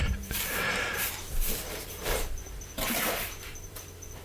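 Small trowel scraping and dabbing wet concrete mix into a plastic DVD case, a few short scratchy scrapes and pats.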